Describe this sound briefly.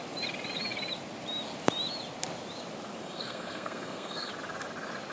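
Several birds calling.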